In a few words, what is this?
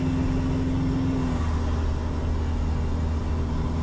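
engine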